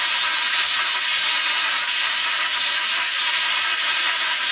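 Plasma cutter torch cutting through thick steel: a steady, unbroken hiss of the cutting arc and air jet.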